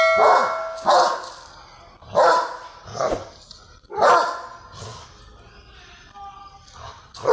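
Young Doberman pinscher barking: a string of sharp single barks about a second apart, a lull of a couple of seconds, then one more bark near the end. A bright ringing tone sounds under the first bark.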